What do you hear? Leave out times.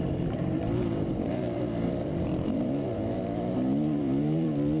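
Dirt bike engine heard from on the bike, revving up and down again and again as the rider works the throttle and gears around a motocross track. It sounds muffled.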